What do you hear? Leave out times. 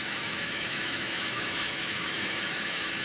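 LEGO Mindstorms NXT robot's two drive motors running at a steady power, giving a steady high-pitched whirring hiss from the motor gearing as the robot drives across the mat.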